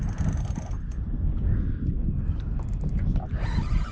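Fishing reel being cranked against a hooked fish, its gears giving scattered small clicks and ratcheting over a steady low rumble.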